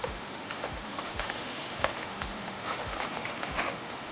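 Plastic clicks and knocks as a fog light bezel is pushed and pulled out of a 2013 Ford Fusion's plastic front bumper cover, its retaining tabs being forced back. A sharp click comes at the start and another about two seconds in, over a faint low thump repeating about three times a second.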